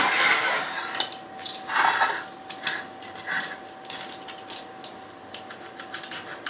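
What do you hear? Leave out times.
Utensils clinking and scraping against a ceramic plate as a baked pizza with a crisp crust is cut: a metal server and a pizza-cutter wheel working across it. Scattered sharp clicks.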